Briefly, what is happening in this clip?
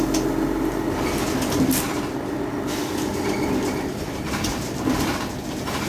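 Mercedes-Benz Citaro Facelift city bus engine idling steadily while the bus stands at a stop.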